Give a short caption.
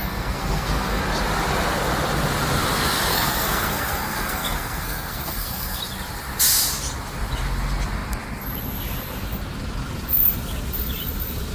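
Street traffic.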